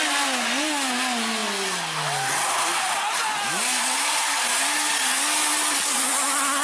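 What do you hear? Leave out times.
Renault Clio S1600 rally car's 1.6-litre four-cylinder engine at high revs, its pitch rising and dropping repeatedly with gear changes and throttle lifts.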